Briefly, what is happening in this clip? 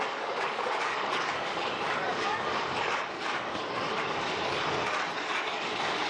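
Big Thunder Mountain Railroad mine-train roller coaster running along its track at speed: a steady, dense clatter of the cars and wheels with many sharp clacks.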